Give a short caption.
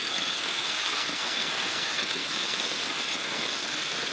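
Miniature live-steam locomotive, a model of BR Britannia 70022 Tornado, hauling the riding car along the track, heard from just behind it: a steady rushing run noise with a thin high hiss over it, without a break.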